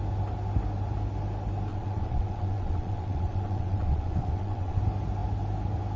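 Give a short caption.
A steady low hum and rumble that does not change, with no distinct events in it.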